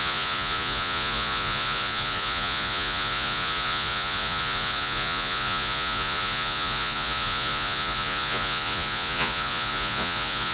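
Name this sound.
band saw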